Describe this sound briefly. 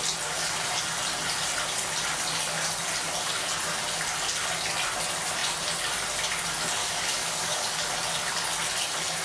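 Bathtub faucet running steadily, a stream of water pouring into the tub.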